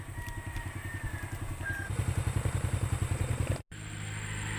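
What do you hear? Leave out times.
Several short outdoor recordings cut together, each ending abruptly.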